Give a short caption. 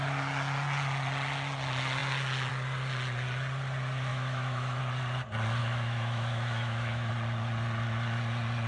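Toyota Hilux 3.0 turbo-diesel off-road engine held at high revs at a steady pitch as the truck claws up a snowy, muddy slope with its wheels spinning.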